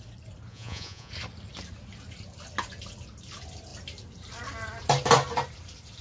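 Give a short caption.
Water running from a tap into a basin while dishes are washed by hand, with steel pots and bowls knocking together a few times.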